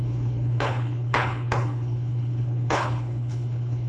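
Knife chopping through raw chicken into a plastic cutting board: four sharp knocks, the loudest about one and a half seconds in, over a steady low hum.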